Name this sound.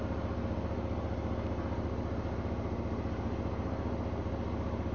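machine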